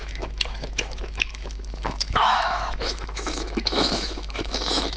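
Close-miked mouth sounds of eating braised lamb ribs: wet chewing and biting with many short smacking clicks, and a longer noisy burst a little after two seconds in.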